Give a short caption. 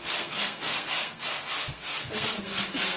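A large sieve hung from ropes being shaken back and forth by hand.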